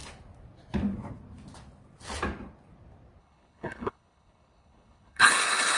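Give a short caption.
A few light knocks as the wooden board is handled in the bench vise.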